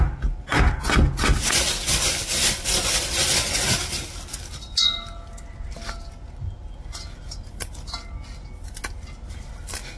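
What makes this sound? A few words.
knife chopping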